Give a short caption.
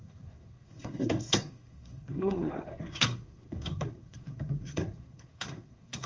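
Phillips screwdriver backing out the long screws of a Delta tub faucet's chrome trim plate: scattered small metal clicks and scrapes.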